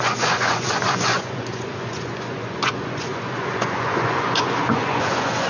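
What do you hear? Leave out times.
Fried donut balls shaken out of a wire mesh strainer onto a paper-lined tray.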